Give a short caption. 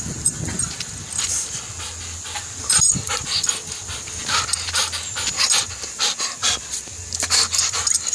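A dog panting close by, amid scattered clicks and rustles, over a steady high-pitched drone.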